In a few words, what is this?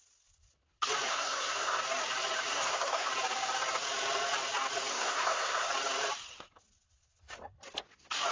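angle grinder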